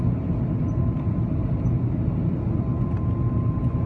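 Cabin noise of an Airbus A330-200 on final approach, heard from a window seat over the wing: a steady, loud low rumble of engines and airflow with a thin steady whine running through it.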